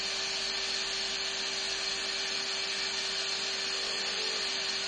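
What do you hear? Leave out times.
Bench polishing machine running steadily: a constant motor hum and whine as contrabassoon keys are buffed against its spinning brush loaded with polishing paste.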